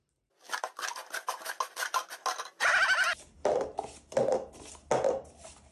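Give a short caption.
Cups being set down and handled on a tabletop.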